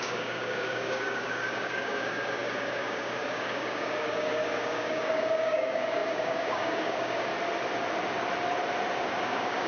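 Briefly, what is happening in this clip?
KORAIL Airport Railroad electric train heard from inside the car as it pulls out of a station: the traction motors' whine climbs steadily in pitch as the train gathers speed, over continuous wheel and track rumble.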